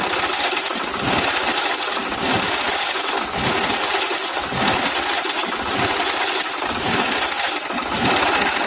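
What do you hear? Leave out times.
Sonalika 50-RX Supreme tractor's diesel engine running with a fast, even clatter after its head gasket replacement.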